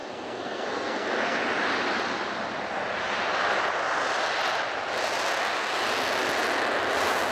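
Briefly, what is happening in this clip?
Mitsubishi F-2 fighter's F110 turbofan jet engine.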